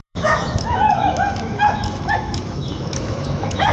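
A dog whining and yipping in a few short, high, wavering calls, after a brief dropout in the sound near the start.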